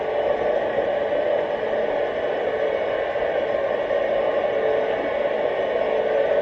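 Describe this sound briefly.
Steady, muffled underwater hiss picked up by a GoPro sealed in its waterproof housing, with a faint steady hum and no distinct events.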